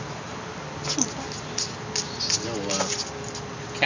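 A pet making short, soft pitched calls, one about a second in and a wavering one near three seconds, among scattered light clicks and scratches.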